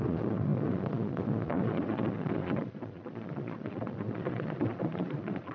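Steady low rumble with scattered crackling, easing off a little about three seconds in.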